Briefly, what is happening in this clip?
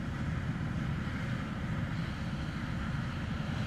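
Steady drone of diesel farm machinery at work: a John Deere tractor pulling a loaded auger grain cart across a harvested cornfield. A hissy upper layer in the noise shifts a few times while the low engine rumble holds even.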